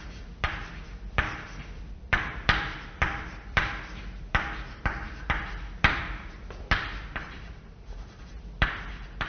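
Chalk writing on a blackboard: a string of short chalk strokes and taps, about two a second, with a brief pause about two-thirds of the way through.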